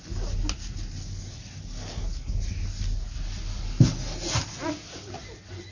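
Newborn Labrador puppies in a cardboard box give faint squeaks while a hand moves one of them, rustling the newspaper bedding. There is a sharp knock against the box just after three and a half seconds in.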